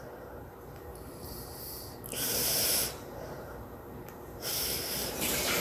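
A man breathing close to the microphone: hissy breaths a little after two seconds in and twice more near the end, with quiet room tone between.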